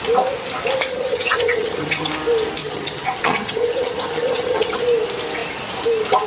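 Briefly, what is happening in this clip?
Steady rain pattering and dripping, with many sharp drip ticks.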